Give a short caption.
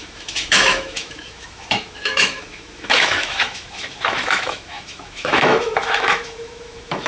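Aluminium bottles and product jars being handled and set down on a wire shelf and into cardboard trays: a steady run of irregular clinks, knocks and taps.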